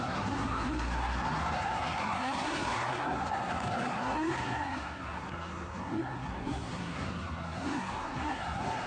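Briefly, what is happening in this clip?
Several drift cars running together, engines revving hard with their notes rising and falling over one another, and tyres skidding as they slide in a tandem train.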